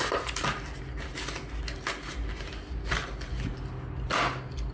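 Plastic blister packaging of a Hot Wheels diecast car being handled: a few sharp plastic clicks and crackles, the loudest about four seconds in.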